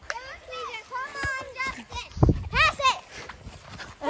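Children calling out in high voices during play, with one dull low thump about halfway through.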